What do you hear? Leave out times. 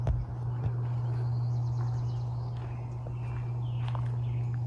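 Footsteps walking over a steady low hum, with faint high bird chirps scattered through.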